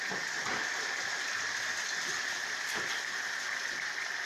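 Food sizzling and crackling steadily in pans on a gas stove, with a couple of light knocks.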